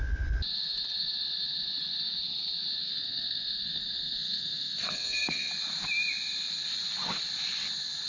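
Steady high-pitched trilling of a night insect chorus, starting about half a second in, with a second, higher band joining about four and a half seconds in. Two short chirps and a few light taps sound over it.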